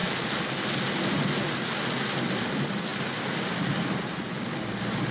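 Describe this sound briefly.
Heavy rain hitting a moving car's windshield and roof, heard from inside the cabin, over the steady running of the car. The noise stays steady throughout.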